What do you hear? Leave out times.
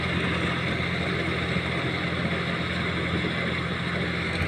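John Deere 5050E tractor's diesel engine running steadily while it drives a rotary tiller through dry soil, the sound slowly fading.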